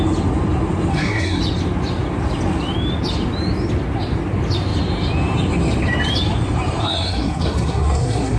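Wild birds calling from the trees: short rising chirps repeated every second or so, over a steady low background hum.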